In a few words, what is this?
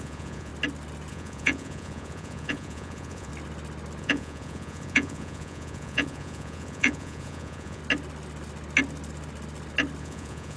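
clock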